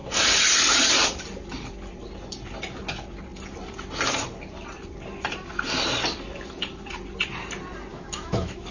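A man slurping long noodles into his mouth: one loud slurp lasting about a second, starting about half a second in, then two shorter slurps in the middle. Small clicks of chopsticks and dishes come in between.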